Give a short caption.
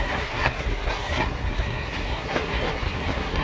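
Diesel railcar train running along the line, heard from an open carriage window: a steady rumble of wheels on the track with light clickety-clack over the rail joints, and wind rushing past the microphone.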